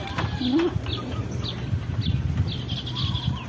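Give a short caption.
Small birds chirping faintly, a scattered string of short high chirps.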